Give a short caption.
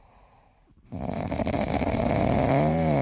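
A sleeping cat snoring.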